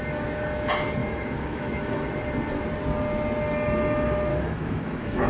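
Hydraulic excavator running under load with a steady hydraulic whine as its demolition crusher jaws open and close on the concrete ramp. Two sharp knocks of the attachment on concrete come about half a second in and near the end.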